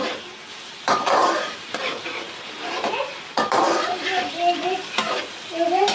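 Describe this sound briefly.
Chicken in masala stir-frying in oil in a pan (the bhuna stage, cooked until the oil separates): sizzling.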